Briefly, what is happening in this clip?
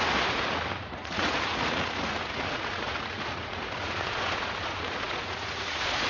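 Aerial fireworks display going off continuously: a dense crackling barrage that swells and eases several times.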